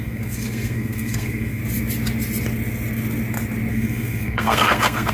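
A quiet low hum, then near the end a brief scraping rustle as a card is handled and slid into a wooden card stand.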